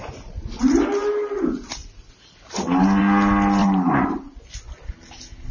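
Cows mooing: a shorter, higher moo about a second in, then a longer, lower moo that drops in pitch at its end around three seconds in, and a faint third moo near the end.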